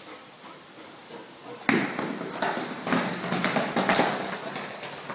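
An Old English Sheepdog's claws clicking and scrabbling on a tile floor as it pounces on and paws at a toy, a busy run of scrapes and taps starting about one and a half seconds in after a near-quiet start.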